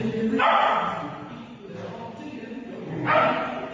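A dog barking twice, one loud bark about half a second in and another near the end, over a quieter steady background.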